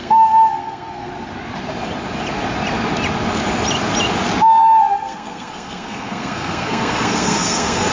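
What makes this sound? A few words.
train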